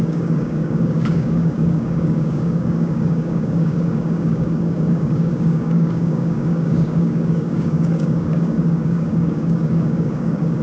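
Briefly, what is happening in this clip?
A steady low mechanical hum throughout.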